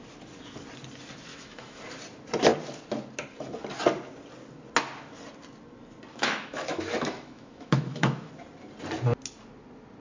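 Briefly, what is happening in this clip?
Cardboard toy box with a clear plastic window being handled and opened: scattered clicks and taps, with several bursts of crinkling and scraping as the packaging is pulled apart.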